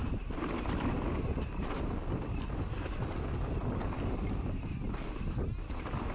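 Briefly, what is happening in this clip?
Wind buffeting the microphone over the tyre noise and rattle of a mountain bike descending a dirt trail at speed.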